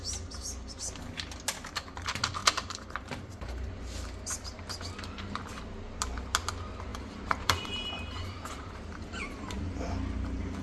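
Irregular clicks and crinkles of a soft plastic pouch of wet kitten food being squeezed out into a plastic bowl, with kittens eating from it. The clicks come thickest about one to two seconds in, with one sharper click about seven seconds in.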